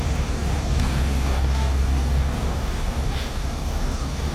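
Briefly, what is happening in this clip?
Engine and road noise heard inside the cab of a vehicle driving along a highway.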